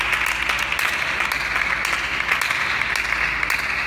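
Table tennis balls ticking off tables and bats in a rally: a sharp tick about every half second with fainter ticks between, over a steady hiss of hall noise.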